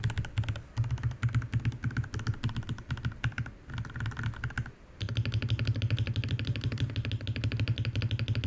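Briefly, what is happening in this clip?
Typing on a Varmilo Minilo 65% mechanical keyboard: a fast, continuous run of keystroke clicks.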